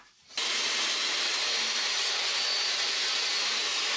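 DeWalt table saw running steadily while ripping a riser board, a constant even motor-and-blade noise that sets in after a brief drop at the very start.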